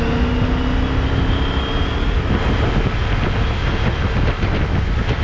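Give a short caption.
Motorcycle being ridden: a steady low rumble of engine and road noise, with the engine note slowly rising and falling several times as the revs change.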